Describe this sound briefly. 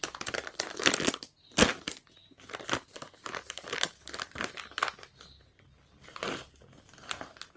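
Plastic snack pouch crinkling and rustling in irregular bursts as it is handled and torn open.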